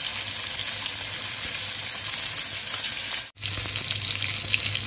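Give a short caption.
A whole yellow croaker frying in hot oil in a stainless wok, a steady loud sizzle.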